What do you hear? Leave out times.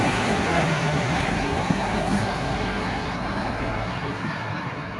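Road traffic passing close by: a box van and cars going past with engine and tyre noise.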